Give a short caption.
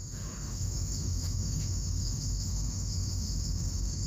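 Steady, high-pitched chorus of insects, shrill and unbroken.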